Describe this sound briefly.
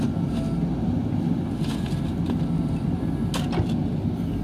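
JCB backhoe loader's diesel engine running steadily under load as the backhoe bucket works loose soil.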